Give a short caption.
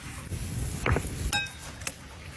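Food-preparation handling on wooden boards and bowls.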